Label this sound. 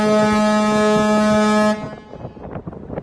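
ship horn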